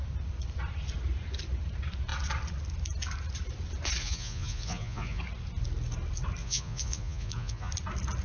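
Dry, ripe mustard seed pods and stalks crackling and snapping in the hand as they are picked and handled, in scattered sharp clicks that come thickest near the end. A low steady rumble runs underneath.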